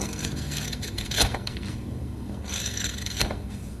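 Very sharp carving knife slicing shavings off a basswood block: two faint cuts, each a soft scraping hiss that ends in a small click as the blade leaves the wood.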